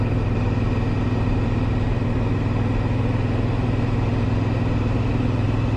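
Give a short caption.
Triumph Scrambler 900's parallel-twin engine running steadily at cruising speed, heard from the saddle with wind and road noise.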